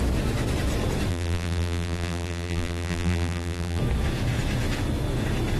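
Rapid scratching strokes of a small stick stirring two-part JB Weld epoxy on cardboard, fading out near the end.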